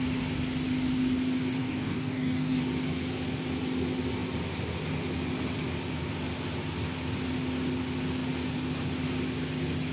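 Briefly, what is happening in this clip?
Recycling line for used cement sacks running: steady machinery noise from conveyors and processing machines, with a constant low hum.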